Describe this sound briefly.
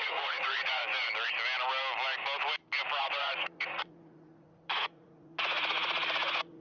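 Railroad radio traffic over a scanner.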